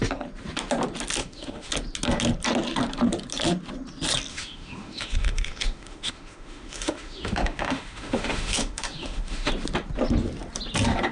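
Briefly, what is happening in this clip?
Copper windings being pulled and pried out of an electric motor stator held in a vise: irregular metallic clinks, clatters and scraping of wire and tools.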